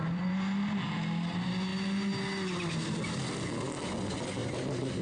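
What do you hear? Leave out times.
Rally car engines revving hard and changing gear as the cars accelerate and brake through chicanes.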